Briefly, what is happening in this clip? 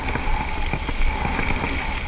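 Ride noise of a mountain bike on gravel singletrack: steady rushing of wind on the camera and tyres rolling over loose gravel, with occasional knocks and rattles from the bike over rough ground.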